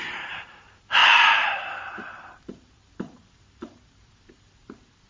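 A man takes a breath in, then lets out a long, loud sigh that fades away over about a second and a half. A few faint clicks follow.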